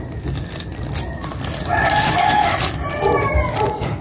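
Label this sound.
rooster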